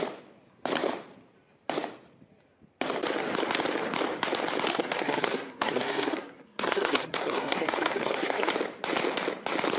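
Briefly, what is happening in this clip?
Rapid rifle fire from several 5.56 mm rifles (M4-type carbines and a scoped Heckler & Koch M27-pattern rifle) firing at once, the shots overlapping into dense strings.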